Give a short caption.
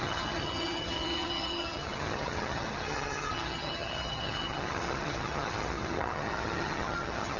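Steady road traffic noise from passing vehicles, with indistinct voices in the background.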